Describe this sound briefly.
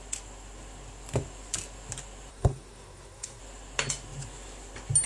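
Irregular clicks and taps of an opened smartphone's plastic housing and small repair tools being handled and set down on a rubber work mat, about a dozen in all.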